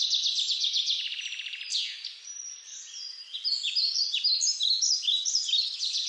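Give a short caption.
Songbirds singing in a chorus, many overlapping rapid trills and short falling chirps, all high-pitched, with nothing low underneath.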